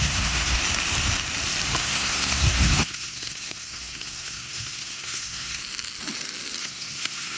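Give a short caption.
Pork and leek skewers sizzling on a ribbed grill pan over a gas camp stove.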